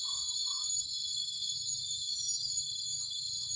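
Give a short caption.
Steady chorus of crickets and other night insects: several high-pitched trills overlapping without a break, over a faint low hum.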